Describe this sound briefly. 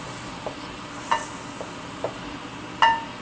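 Chicken pieces sizzling in a stainless steel pan while being stirred with a wooden spatula, which knocks against the pan now and then.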